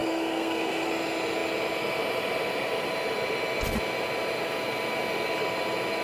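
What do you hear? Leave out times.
Shop vacuum motor running steadily, switched on remotely through an iVAC switch by the CNC controller's flood output.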